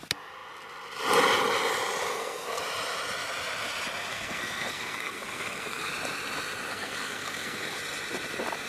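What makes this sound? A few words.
firework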